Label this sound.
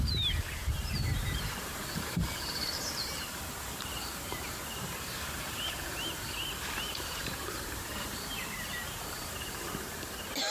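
cough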